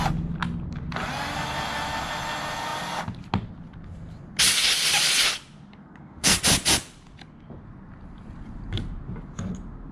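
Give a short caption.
Cordless drill running in three short bursts, with brief pauses between them, as it chases paint-clogged bolt threads on a suspension strut.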